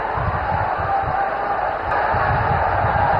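Steady murmur of a large rally crowd: a low, even background of many voices and general noise, with no single sound standing out.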